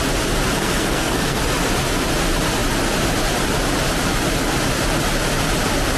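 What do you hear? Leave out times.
Kegon Falls' water pouring down, a steady, even rush of falling water with no breaks.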